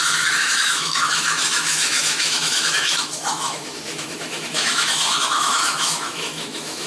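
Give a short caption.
Manual toothbrush scrubbing teeth.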